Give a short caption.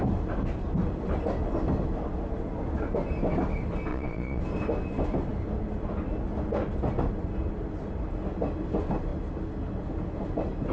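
KiHa 110 diesel railcar running up a steep grade under engine load.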